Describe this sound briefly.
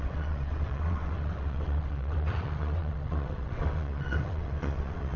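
Loaded freight flatcars rolling past at close range: a steady heavy rumble of steel wheels on rail, with faint clicks over the rail joints.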